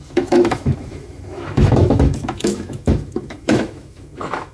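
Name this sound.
washing machine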